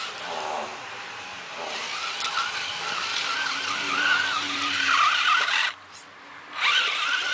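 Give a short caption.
Radio-controlled 6x6 off-road model truck's electric motor and gears whining, the pitch rising and falling with the throttle and cutting out briefly a few times as it drives.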